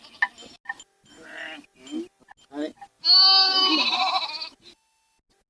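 A goat bleats once, loudly, about three seconds in: one drawn-out call lasting about a second and a half. Fainter short sounds from the flock come before it.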